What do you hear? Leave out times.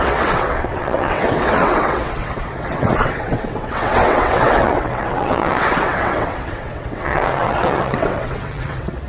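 Skis and poles working on packed snow.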